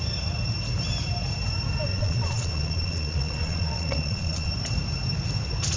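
Steady insect drone, two unwavering high tones, over a low rumble. A few soft clicks and rustles come near the end.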